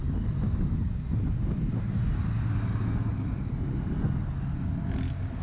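Steady road traffic of cars and motorcycles passing close by on a multi-lane avenue, a continuous low rumble of engines and tyres heard from a moving bicycle.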